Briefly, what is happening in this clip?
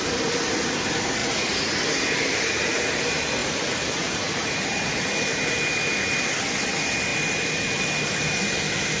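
Spiral vacuum-cleaner hose extrusion line running: a steady mechanical hiss and hum from its motors.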